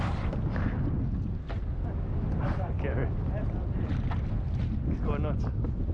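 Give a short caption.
Wind buffeting the microphone over choppy water, with waves slapping and knocking against the hull of a small aluminium fishing boat.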